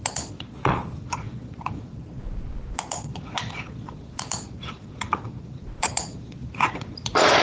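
Scattered sharp clicks at a computer, some in quick pairs like double-clicks, as the slideshow is set up. A short rush of noise comes near the end.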